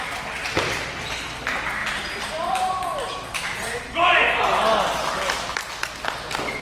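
Table tennis ball clicking off rackets and table in a rally. About halfway through there is a loud vocal shout with a burst of crowd noise, the loudest part, as the point ends. Near the end come a handful of sharp ball bounces.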